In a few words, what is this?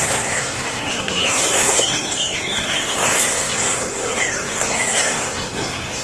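footsteps in grass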